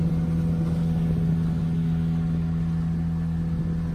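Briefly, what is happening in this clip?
Outboard motor of a small fibreglass boat running steadily at cruising speed, with wind and water rushing past.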